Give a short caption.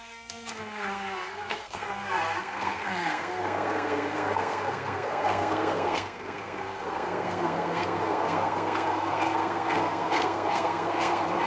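Electric stick blender running in a plastic jug, puréeing fibrous pineapple.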